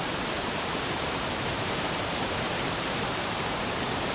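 Steady rush of floodwater: a swollen roadside waterfall pouring onto the road and muddy water surging across it.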